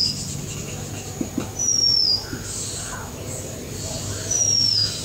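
A bird's high, thin whistled call, falling in pitch, repeated three times a couple of seconds apart. Faint scratching of a marker on a whiteboard and a low steady hum lie under it.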